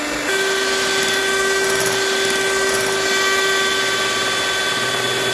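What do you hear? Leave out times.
Kenwood 250 W electric hand mixer running steadily, its beaters whipping chilled cream in a glass bowl.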